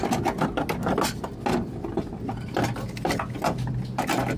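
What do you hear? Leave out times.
Irregular clinks and knocks of metal parts as a front shock absorber and coil spring assembly, with its new top mount, is handled and guided up into the wheel arch.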